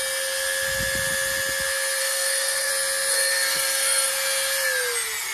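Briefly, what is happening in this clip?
Dremel rotary tool running with a steady high-pitched whine while its bit is held against a small toy part.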